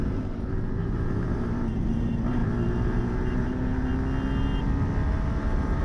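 Motorcycle engine running under way, heard from the rider's own sport bike, its note rising slowly as it pulls, with a brief change in the engine note about two seconds in, over steady riding noise.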